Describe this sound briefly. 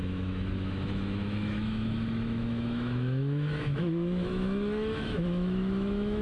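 Yamaha MT-09 SP's three-cylinder engine with an Akrapovič exhaust, pulling under acceleration with its revs climbing.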